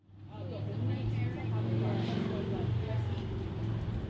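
Street sound: a vehicle engine running with a steady low hum, with people talking in the background. It fades in at the very start.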